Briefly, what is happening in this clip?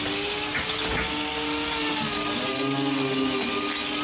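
Handheld angle grinder fitted with a hoof-trimming disc cutting into a cow's hoof, its whine dropping and recovering in pitch as it bites and eases off, with scattered ticks over a steady hum.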